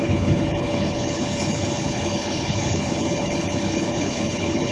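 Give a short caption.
Moving train heard from inside at the front window.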